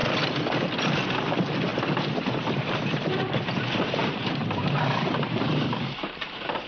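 Horse-drawn stagecoach: hooves clopping and the coach rattling in a dense clatter that dies down about six seconds in.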